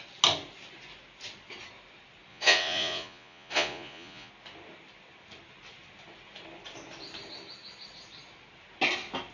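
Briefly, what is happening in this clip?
Kitchen metalware clinking: a steel spatula and a stainless steel plate knocking against a tawa griddle.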